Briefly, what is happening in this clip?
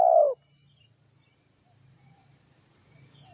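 Spotted dove cooing.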